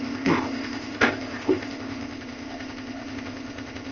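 A steady low hum, with three short clinks of a metal ladle against a metal kadai in the first two seconds.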